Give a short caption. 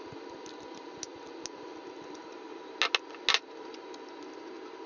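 Rubber spatula scraping and tapping against a glass baking dish while a soft topping is spread over fish: scattered light clicks.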